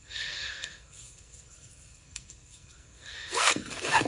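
Nylon ratchet-strap webbing sliding through its loop and ratchet buckle. A faint, brief rub comes near the start and a louder one just before the end.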